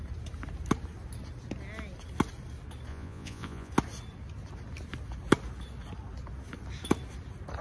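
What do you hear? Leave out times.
Tennis balls struck by a racket in a fed hitting drill.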